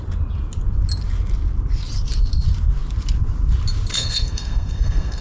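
Tent pegs being handled and pushed into the ground while a tent footprint is pegged out: irregular rubbing and scraping, with a few sharp metallic clinks, the loudest about three and a half seconds in. A low wind rumble runs underneath on the microphone.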